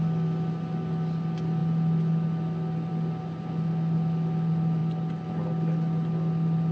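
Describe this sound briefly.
Airbus A319's jet engine at taxi power, heard inside the cabin: a steady low hum that wavers gently in level, with fainter higher tones and a hiss of cabin air noise.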